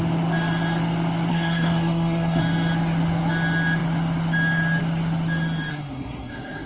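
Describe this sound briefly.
Wheel loader reversing.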